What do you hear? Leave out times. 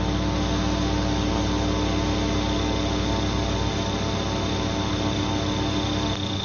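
Steady electrical mains hum with many overtones and a faint high whine above it, the hum of an old analog videotape soundtrack.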